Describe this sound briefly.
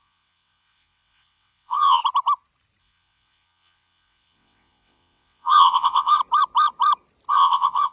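Zebra dove calling: eight short bursts of quick, staccato cooing notes, each burst a rapid run of a few notes, with silent gaps between bursts.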